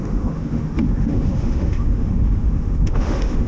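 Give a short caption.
Wind buffeting the microphone in a heavy, uneven low rumble, with choppy water washing against the hull of a small fishing boat.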